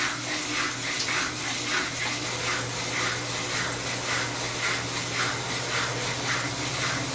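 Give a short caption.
Electrolux Direct Drive top-loading washing machine spinning its tub in the drain-and-spin phase.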